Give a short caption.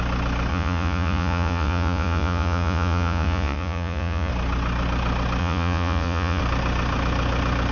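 John Deere crawler dozer's diesel engine running at a steady speed, heard up close in the open engine bay, while the hydrostatic drive pump is balanced with the machine running.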